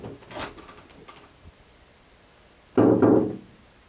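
Two loud knocks on a door in quick succession, about two and a half seconds in.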